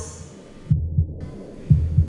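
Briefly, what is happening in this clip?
Heartbeat sound.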